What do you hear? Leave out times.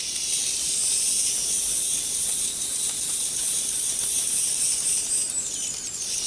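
Microcosm T1B Hero's engine model.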